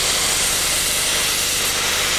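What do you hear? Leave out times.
Steam locomotives 2705 and 3642 venting steam at track level from their cylinder drain cocks.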